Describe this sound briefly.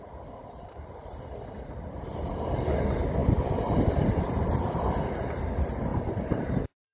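Double-stack container freight train rolling steadily past at speed.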